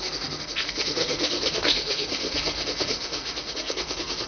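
Pencil shading on sketchbook paper: a steady scratchy rubbing of the pencil lead in quick, even back-and-forth strokes.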